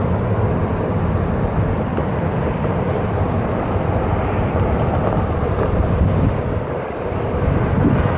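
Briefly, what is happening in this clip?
Onewheel Pint electric skateboard rolling downhill while carving, its hub motor giving a low hum that shifts in pitch with speed, over tyre noise on pavement and wind on the microphone. A few short knocks come through.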